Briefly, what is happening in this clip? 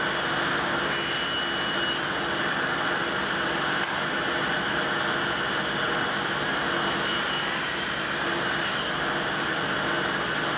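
Table saw running steadily while wooden stretchers are pushed through the blade on a crosscut sled, making shallow tenon-shoulder cuts. Each cut adds a short, brighter hiss over the steady running, several times over.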